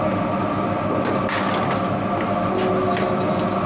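Hands handling and pulling a section of hair, giving a few soft rustles and clicks, the loudest about one and a half seconds in, over a steady background hum.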